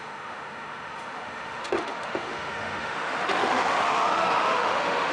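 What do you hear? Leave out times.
A few light clicks of a screwdriver working the small screws of a pickup's plastic inner fender liner.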